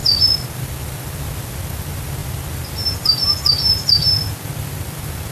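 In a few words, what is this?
bird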